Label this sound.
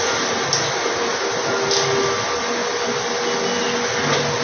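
dental instruments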